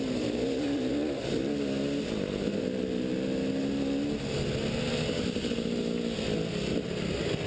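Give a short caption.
Dirt bike engine, heard close from the rider's helmet camera, revving up and down as the rider works the throttle through the gears, with quick drops in pitch where the throttle is chopped.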